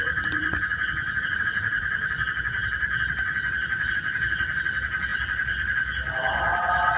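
Steady night-time animal chorus: a continuous high drone with scattered higher chirps over it. About six seconds in, lower steady tones join in.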